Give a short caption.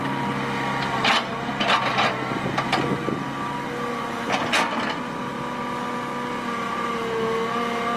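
Hitachi EX120 hydraulic excavator's diesel engine running under load while digging, a steady drone with a whine that wavers in pitch as the hydraulics work.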